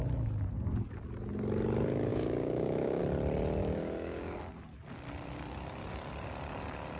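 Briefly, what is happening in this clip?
Harley-Davidson V-twin cruiser motorcycle running under the rider, with wind rushing over the microphone.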